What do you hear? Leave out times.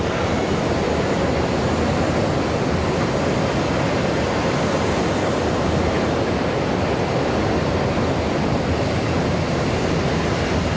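Airliner engine noise during takeoff, a steady loud rush.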